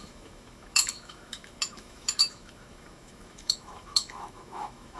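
Metal eating utensils clinking against a ceramic bowl while eating noodles: about half a dozen sharp, short clinks, spaced irregularly.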